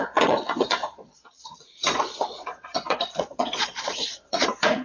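Handling noise as a mower deck's old rubber V-belt is worked off the deck pulleys by hand: scattered light clicks, taps and rubbing scrapes.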